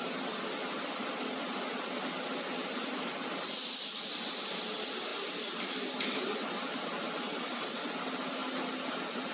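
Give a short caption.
A robotic laser welding machine for pump impellers running, with a steady mechanical hum.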